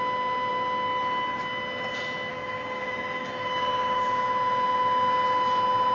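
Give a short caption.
A steady test tone over static hiss, played through a Stryker SR-955HP CB radio's speaker as it receives a tone-modulated test signal during a receive check.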